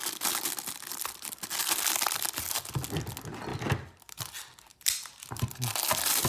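Clear plastic bag crinkling as it is worked open by hand, a dense crackle with a short lull about four seconds in.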